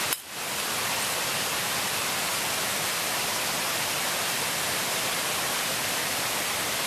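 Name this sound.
stream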